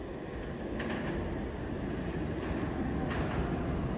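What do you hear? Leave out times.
SEPTA Market-Frankford Line subway train of M-4 cars pulling into an underground station, its rumble growing louder.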